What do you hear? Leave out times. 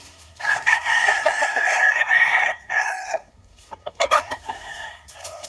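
Several penned gamefowl roosters of the Yellow Leg and Sweater lines crowing in turn, about eight crows in all, some long and some overlapping one another.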